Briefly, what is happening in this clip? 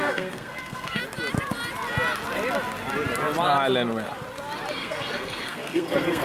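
Several voices shouting and calling out across an outdoor football pitch during play, some of them high-pitched.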